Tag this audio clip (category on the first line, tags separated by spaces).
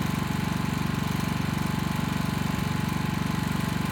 Sound effects > Other mechanisms, engines, machines
diesel generator machine